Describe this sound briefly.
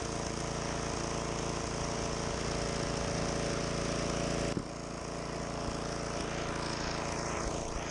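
Husqvarna ST227P two-stage snowblower's single-cylinder engine running steadily while its auger and impeller throw snow.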